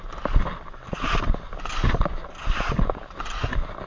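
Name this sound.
skis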